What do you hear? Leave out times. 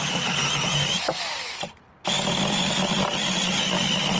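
Cordless battery mini chainsaw running and cutting through a cherry branch, with a steady high motor whine.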